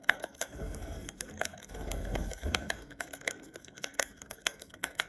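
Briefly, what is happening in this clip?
Foil-lined tea packet crinkling in quick, irregular crackles and clicks as a lovebird grips it in its beak and tugs at it.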